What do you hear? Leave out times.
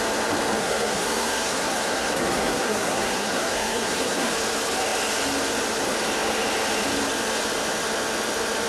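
Steady cabin noise inside a bus at highway speed: the engine's even drone mixed with a constant rush of wind and tyres on the road.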